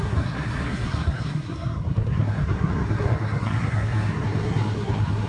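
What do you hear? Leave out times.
A Test Track ride vehicle running along its track through the brake-test section, with a steady low rumble of drive and wheels.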